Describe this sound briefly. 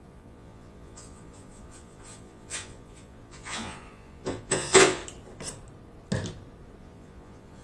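Kitchen shears snipping and cracking through king crab leg shell: a string of separate sharp clicks and cracks.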